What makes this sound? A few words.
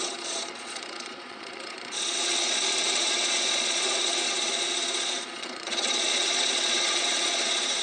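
wood lathe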